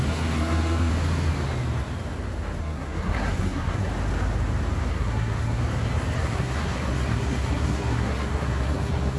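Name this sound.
bus engine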